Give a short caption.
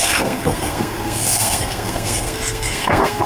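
Pages of a Weekly Shōnen Jump manga magazine, thin newsprint, being turned by hand.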